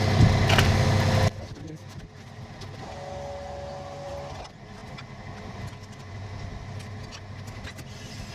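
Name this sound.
engine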